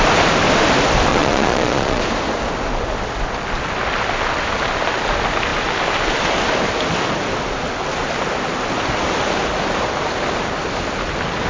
鐵堡, Nangan Township - On the rocky coast
Sound wave, On the rocky coast
Zoom H6 +Rode NT4